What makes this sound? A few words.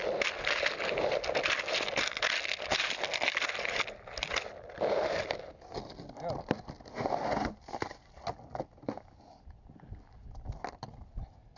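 ice chipping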